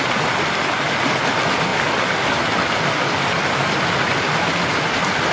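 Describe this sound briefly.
Running water of a shallow rocky stream: a steady, even rush with no breaks.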